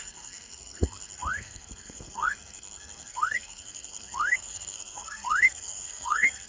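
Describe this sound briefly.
A frog calling.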